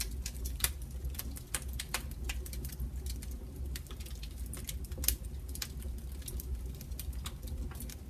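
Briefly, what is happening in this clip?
Wood fire burning in the firebox of a brick beehive oven, crackling with irregular sharp pops over a low steady rumble.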